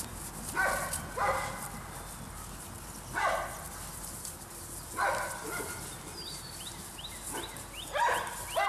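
Presa Canario puppies barking during a tug game with a towel: about six short, separate barks, two of them in quick pairs near the end.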